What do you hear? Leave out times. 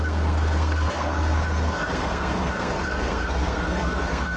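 A siren cycling rapidly in a fast, even repeat, over a low rumble.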